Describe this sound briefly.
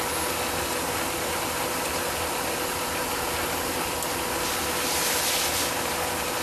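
Steady low background hum with a few faint, short clicks scattered through, from a laptop touchpad being clicked.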